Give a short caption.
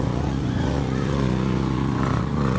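Motorcycle engines revving hard during stunt riding, the pitch rising and falling again and again.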